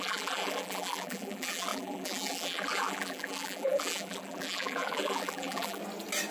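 A perforated metal spatula stirring watery chicken biryani masala in a large metal pot, clinking and scraping against the pot in irregular strokes.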